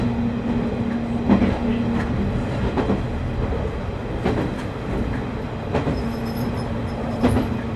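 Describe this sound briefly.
Diesel railcar running along the track, heard from inside.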